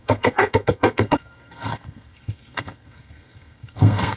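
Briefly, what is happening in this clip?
Hands working a wooden clamping jig, wing nuts turning on its threaded rods.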